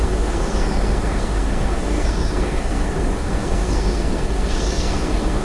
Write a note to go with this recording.
Recorded from my window with directional microphone pointing towards the forrest